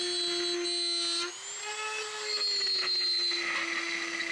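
Corded handheld rotary tool running at high speed with a steady whine, cutting into a plastic kick panel. About one and a half seconds in, the pitch rises a little, and a rougher cutting noise builds through the second half.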